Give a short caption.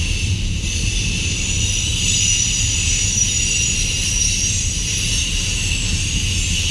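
Freight train tank cars rolling past: a steady low rumble from the wheels on the rails, with a steady high-pitched whine over it.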